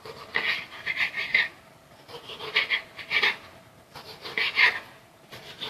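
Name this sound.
knife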